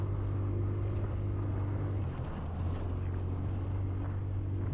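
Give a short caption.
Off-road go-kart's engine running under way on a dirt trail, its note shifting a few times.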